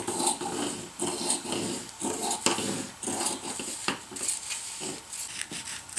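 Fabric scissors cutting through two pinned layers of tarp fabric in a steady series of rasping strokes, about two a second.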